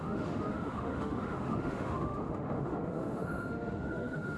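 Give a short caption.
Trolleybuses and other traffic passing on a city street, a steady rumble throughout.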